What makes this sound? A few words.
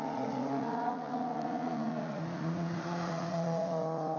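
car engine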